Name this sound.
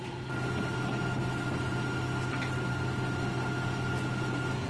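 aircraft engine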